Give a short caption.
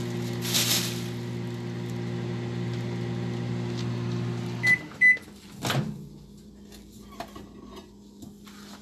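Microwave oven running with a steady low hum.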